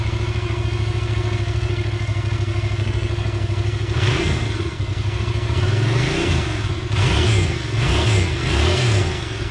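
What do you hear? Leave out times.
Yamaha MT-07's 689 cc parallel-twin engine breathing through its stock exhaust, idling steadily.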